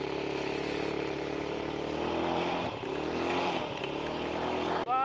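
Jet ski engine running steadily, its pitch dipping briefly about three seconds in and then picking up again. A loud high-pitched cry cuts in just before the end.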